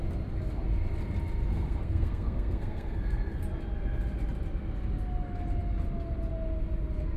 From Tongji University Station to Wujiaochang station, Binaural recording, Zoom H6+ Soundman OKM II
Yangpu, Shanghai, China